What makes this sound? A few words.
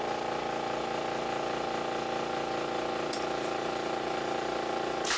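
brad nailer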